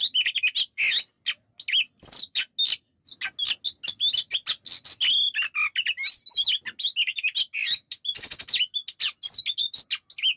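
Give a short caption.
Oriental magpie-robin (kacer) singing loudly and almost without pause: a fast, varied stream of sharp whistles, chirps and gliding notes, broken only by a couple of brief gaps.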